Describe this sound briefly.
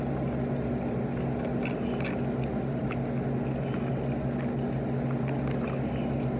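Close-up chewing and biting of breaded chicken nuggets, with scattered short mouth clicks and crunches, over a steady low hum.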